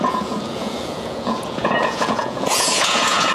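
Loaded Olympic barbell and its plates clinking and rattling in a power rack during a bench press rep, over steady gym background noise. A hissing burst comes about two and a half seconds in and lasts nearly a second, then the bar settles back on the rack.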